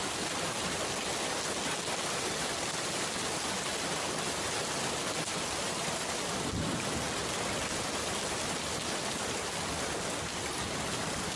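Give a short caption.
Steady rain, a dense even hiss of drops falling on hard surfaces.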